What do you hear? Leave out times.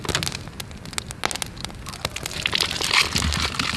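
Campfire crackling with scattered sharp pops.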